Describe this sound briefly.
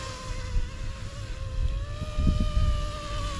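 YXZNRC F09 electric scale Black Hawk RC helicopter in flight.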